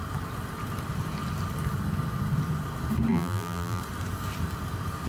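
Sweet potato and jaggery kheer simmering and bubbling in a metal pan as coconut milk is added and stirred in with a spatula. A sharp knock against the pan about three seconds in.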